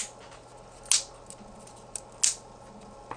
Sound effects > Objects / House appliances
WOODBrk-Blue Snowball Microphone, CU Stick, Small, Breaks, X3 Nicholas Judy TDC
A small stick breaking. Three times.
Blue-brand, Blue-Snowball, break, foley, small, stick